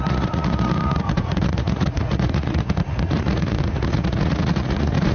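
A fireworks finale: a dense, continuous crackle of many shells bursting at once over a heavy low rumble of booms.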